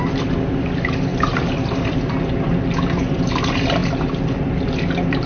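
Water trickling and dripping into a plastic wash basin as a newborn's head is rinsed, a soft, steady splashing with scattered drips.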